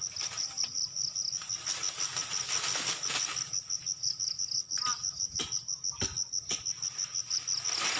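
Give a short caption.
Insects trilling: a steady, rapidly pulsing high chirp that carries on without a break, with a few short knocks and rustles over it.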